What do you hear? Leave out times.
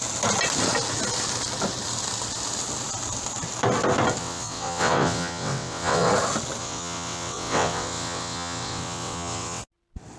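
Egg-and-vegetable omelet sizzling in a frying pan, with a spatula scraping and knocking against the pan several times as portions are lifted out.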